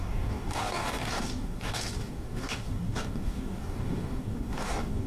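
Dried salt crystals being rubbed off watercolor paper with a paper towel: a series of short, irregular scratchy rubbing strokes, one longer one about half a second in.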